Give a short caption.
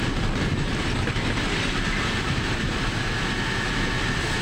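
Steady, loud rush of wind and road noise from a vehicle moving along the road, with a low engine drone underneath.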